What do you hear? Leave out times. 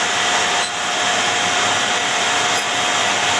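Jet engine noise on a carrier flight deck: a loud, steady rush with a high, even whine.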